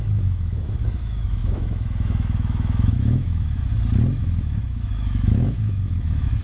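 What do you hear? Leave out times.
Kawasaki W650 air-cooled vertical-twin running through an early-type Nasart Trad aftermarket muffler with no catalyst, idling with a steady low exhaust beat.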